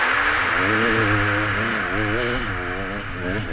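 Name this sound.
motorcycle engine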